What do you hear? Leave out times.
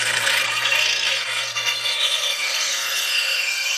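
Clarke Metalworker 6-inch bench grinder running, its grinding wheel sharpening the edge of a steel mower blade under light pressure: a steady motor hum beneath a continuous hissing grind.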